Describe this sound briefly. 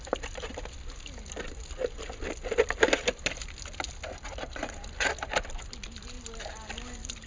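Scissors snipping through the side of a plastic gallon jug packed with wet newspaper, a series of irregular sharp cuts, with some water running out of the opened jug.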